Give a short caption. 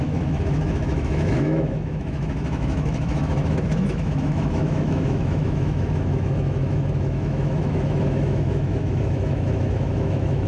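Super stock race truck's engine heard from inside the cab, running steadily at low revs.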